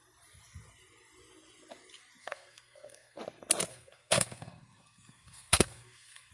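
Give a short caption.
Clear plastic food container being handled and its snap-on lid pried open: a string of sharp plastic clicks and knocks.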